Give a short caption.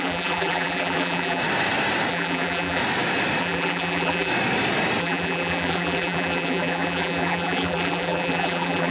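Industrial air-bubble fruit and vegetable washing machine running: a steady, loud mechanical noise with a high whine.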